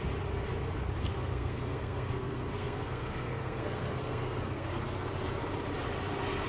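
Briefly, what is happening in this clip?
Kenworth T680 day cab's Paccar diesel engine idling steadily.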